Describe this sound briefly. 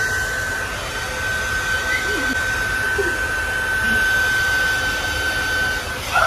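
Handheld hair dryer running steadily while drying a puppy's coat: an even rush of blown air with a steady high whine.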